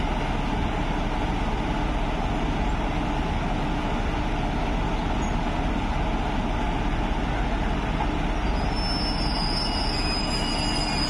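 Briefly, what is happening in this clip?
Twin WAG5 electric locomotives moving slowly at the head of a tanker train.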